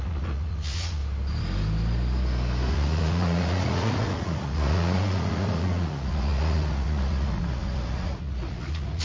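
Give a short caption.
Diesel dump truck engine revving up and falling back again and again as the stuck truck tries to pull out of soft ground, with several short, sharp air hisses from its air brake system.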